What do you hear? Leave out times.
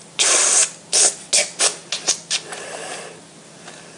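Handling noise from a hand-held camera and the small toy held against it: a run of clicks and short rustling scrapes.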